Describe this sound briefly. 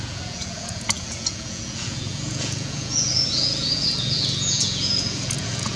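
Outdoor ambience.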